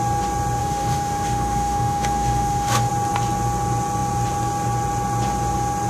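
Steady electrical hum with a thin high tone from bench equipment. A few faint clicks of the tablet's glass and aluminium body being handled come through, the clearest about three seconds in.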